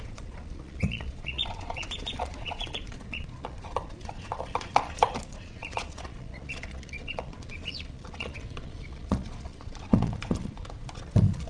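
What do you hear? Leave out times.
A brood of day-old ducklings peeping: many short, high chirps in scattered clusters, with a few thumps and taps among them.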